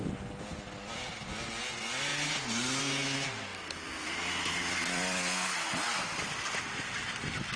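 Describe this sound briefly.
Enduro dirt-bike engine revving hard as the bike accelerates, the pitch climbing and dropping back several times as it shifts gears and comes off the throttle.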